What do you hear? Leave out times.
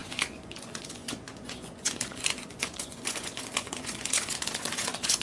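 Crinkling and rustling of a plastic candy-kit bag as it is handled and its plastic mold tray and foil candy packets are pulled out, in many irregular crackles.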